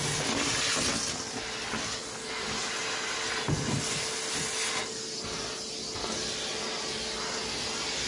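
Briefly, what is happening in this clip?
Vacuum cleaner running with its hose and metal wand on carpet.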